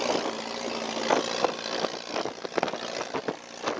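Beach buggy engine running as it drives over sand, with a steady hum at first and then a run of short knocks and rattles from about a second in.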